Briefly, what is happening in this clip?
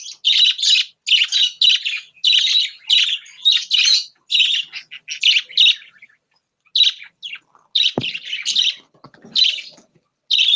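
Several budgerigars chirping and warbling in quick runs of short, high-pitched calls, with brief pauses between the runs.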